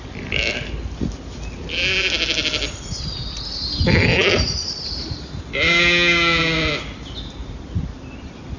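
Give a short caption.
Zwartbles sheep and lambs bleating: about six separate calls, some low from ewes and some higher from lambs, one quavering.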